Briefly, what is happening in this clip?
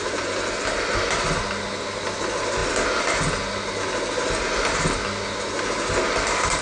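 Electric hand mixer running steadily.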